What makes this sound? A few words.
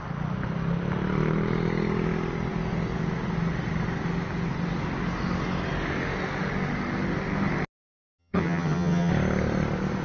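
car engine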